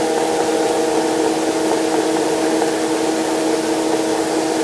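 Robinson R22 helicopter in flight, heard from the cabin: a steady drone of several pitched tones with an even hiss over it.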